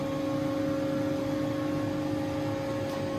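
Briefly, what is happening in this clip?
TRAUB TNS 60 CNC lathe running under power: a steady mechanical hum with two strong steady tones, one low and one about an octave higher.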